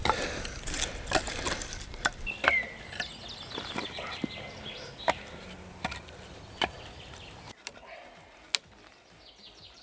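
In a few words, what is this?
saw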